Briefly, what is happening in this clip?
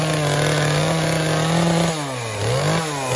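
Chainsaw engine running steadily at high revs.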